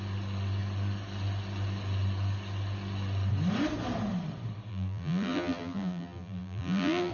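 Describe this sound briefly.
Lamborghini Aventador LP700-4's 6.5-litre V12 breathing through an Armytrix titanium exhaust.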